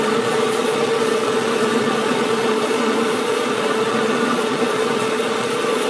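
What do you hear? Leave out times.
Metal lathe running at about 420 RPM, taking a roughing cut on a chrome-plated steel bar with a carbide insert under flood coolant: a steady machine whine with a fixed tone.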